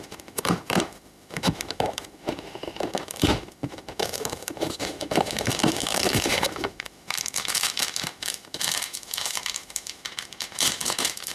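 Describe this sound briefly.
A perforated cardboard advent-calendar door being pried and torn open with a few sharp clicks.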